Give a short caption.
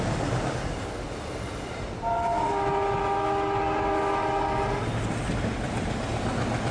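Passenger train hauled by an ALCO diesel locomotive running steadily along the track. The locomotive's multi-tone horn sounds three blasts.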